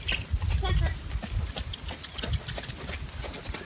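Hoofbeats of a horse cantering on sand arena footing, heard as a run of soft low thuds.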